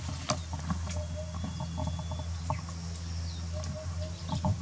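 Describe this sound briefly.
Outdoor ambience: a steady low hum, with short high chirps like birdsong and scattered light clicks.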